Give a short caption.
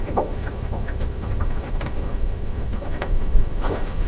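Small waves lapping and slapping against the hull of a jon boat in irregular little splashes, over a steady low rumble of wind on the microphone.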